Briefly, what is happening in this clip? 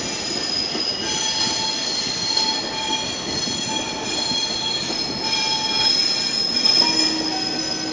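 Passenger train coaches passing, their wheels squealing on the rails in several high-pitched tones that shift and overlap, with occasional knocks from the running gear.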